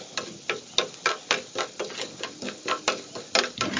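Roasted gram sizzling in hot oil inside a perforated steel ladle, while a spatula stirs it, scraping and tapping against the ladle in sharp, irregular clicks, a few a second.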